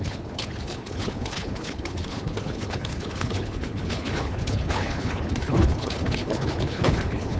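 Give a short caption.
A war soundtrack: a dense crackle of gunfire that grows steadily louder.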